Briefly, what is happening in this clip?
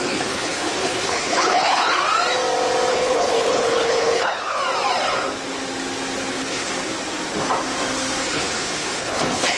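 Okuma MC-50A CNC vertical machining center running a cycle.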